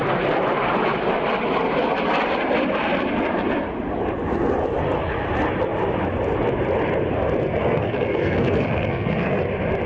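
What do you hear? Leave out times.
Two MiG-29 fighter jets' twin RD-33 turbofans heard in flight: a continuous jet rumble with a slowly sweeping, phasing tone.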